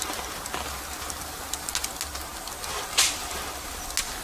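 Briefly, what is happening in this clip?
Newly lit wood fire crackling inside a clay pizza oven: about a dozen sharp, irregular pops and snaps from the burning logs over a faint background.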